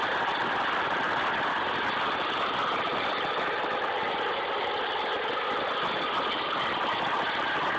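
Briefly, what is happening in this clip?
Kirovets K-700-series tractor's heavy diesel engine running steadily under hard load while the tractor wades through a river, its stack pouring black smoke.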